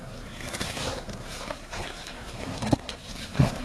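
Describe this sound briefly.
Crunching of snow and ice underfoot as an ice-fishing tip-up is handled at the hole.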